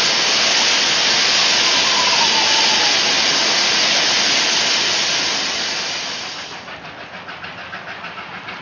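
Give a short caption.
Victorian Railways R class Hudson steam locomotive R711.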